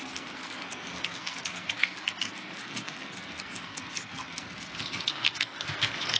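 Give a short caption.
OO-gauge model trains running on the layout track, a steady rattle of many small clicks from the wheels on the rails.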